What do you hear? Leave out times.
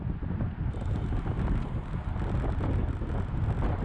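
Wind buffeting the microphone of a camera mounted on a moving road bike: a loud, steady, low rumble of wind noise.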